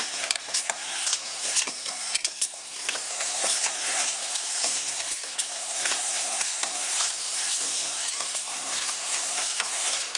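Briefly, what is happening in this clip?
Pneumatic ring cap filling machine running: a dense clatter of small clicks and knocks over a steady hiss.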